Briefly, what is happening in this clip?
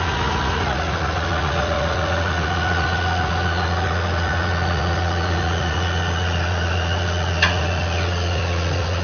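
Cummins 6.7 inline-six diesel running steadily while the IMT crane's hydraulics are operated. A whine from the hydraulics shifts pitch several times as the boom is lowered and telescoped out.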